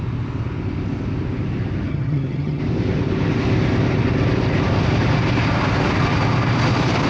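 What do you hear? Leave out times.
Freight train approaching on the tracks.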